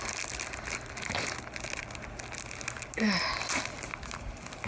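Plastic packaging of an inflatable swim ring crinkling and tearing as it is opened by hand, with a sharp snap about three and a half seconds in, the loudest moment.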